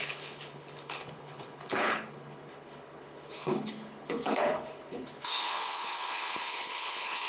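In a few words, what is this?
table saw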